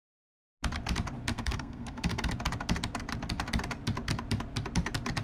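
Computer keyboard typing: fast, irregular key clicks starting about half a second in, after a second of silence.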